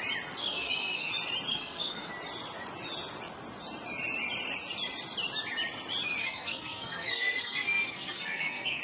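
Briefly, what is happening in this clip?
Several songbirds singing and chirping at once over a steady rushing background.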